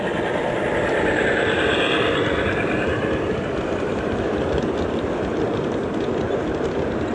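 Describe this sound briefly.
Large-scale garden-railway model freight train rolling past on brass track.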